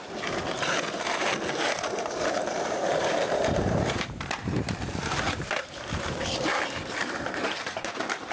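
Skateboard wheels rolling on asphalt, then a string of sharp clacks from about four seconds in as the board is popped off its tail and landed.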